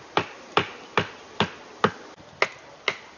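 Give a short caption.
Hatchet chopping into wood on a birch-stump chopping block, splitting and trimming small sticks.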